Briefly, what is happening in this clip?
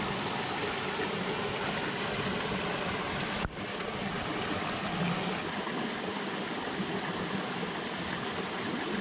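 Steady rush of running water.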